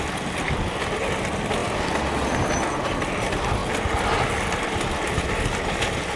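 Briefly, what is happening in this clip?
Homemade electric monowheel rolling along a tarmac street: steady rolling and motor noise.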